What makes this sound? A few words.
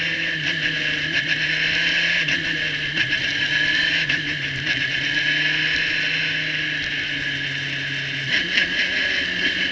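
race car engine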